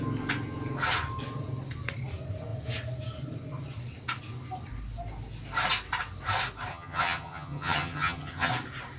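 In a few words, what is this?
cricket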